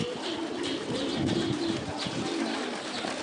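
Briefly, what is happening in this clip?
A flock of domestic racing pigeons cooing continuously, many birds overlapping, with occasional short wing flaps.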